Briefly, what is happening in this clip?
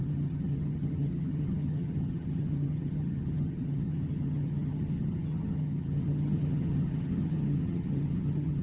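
John Deere S780 combine running steadily under load while harvesting corn: a deep, even engine and machinery rumble.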